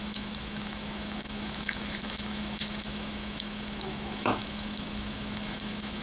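Small whisk stirring thick clay face-mask paste in a glass bowl: irregular light clicks of the whisk against the glass with soft squishing, and one firmer knock a little past halfway. A faint steady low hum runs underneath.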